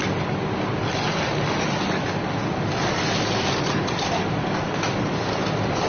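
Aluminium foil rustling and crinkling faintly in short bursts as it is peeled away from the sides of a cheesecake.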